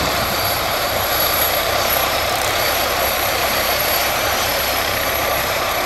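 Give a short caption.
Helicopter on the ground running up its turbine engine and rotor.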